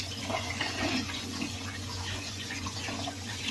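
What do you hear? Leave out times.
Water from a tap running into a plastic bowl of rice while a hand swishes and rubs the grains to rinse them, with irregular splashing and sloshing.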